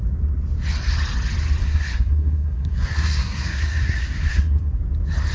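Spinning reel being cranked in three spells of a second or two each, a whirring with a steady high whine, as a lure is retrieved after a cast. Heavy low wind rumble on the microphone underneath.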